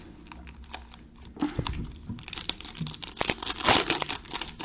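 Foil wrapper of a trading-card pack crinkling and tearing as it is handled and ripped open: a few light ticks at first, then dense crackling from about two seconds in.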